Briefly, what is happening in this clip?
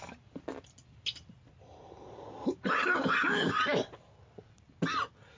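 A man coughing hard from a bong hit.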